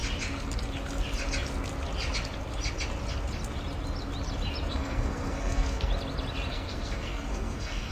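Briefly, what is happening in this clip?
Water trickling and splashing into a washbasin as a baby monkey's face is rinsed and rubbed by hand, a steady wash of water noise dotted with many small splashes and drips.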